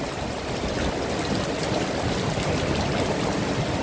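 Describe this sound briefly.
Heavy rain falling steadily, an even hiss of drops on surfaces.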